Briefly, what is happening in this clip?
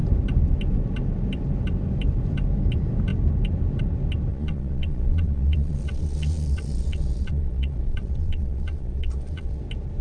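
Low road and engine rumble inside a moving Haval Jolion.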